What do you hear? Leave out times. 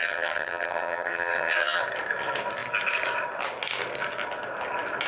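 Wooden balls rolling round a wooden marble-run bowl and along wooden track: a steady rolling rumble with frequent sharp clicks as the balls knock against each other and the wood.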